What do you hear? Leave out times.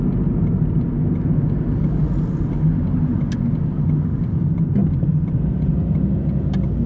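A car driving at steady speed: continuous engine and tyre road noise.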